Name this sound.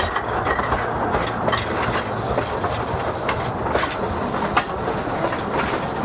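steam locomotive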